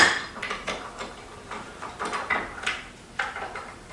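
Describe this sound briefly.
Irregular metal clanks and clinks as steel bar stock and the vise of an old power hacksaw are handled and set up, with the saw not running.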